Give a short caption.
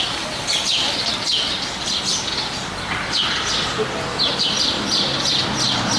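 Birds chirping: short high chirps that come in quick runs, over and over.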